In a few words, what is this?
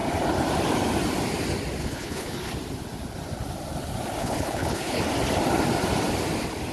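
ocean waves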